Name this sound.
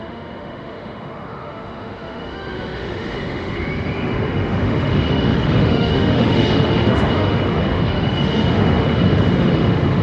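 jet engine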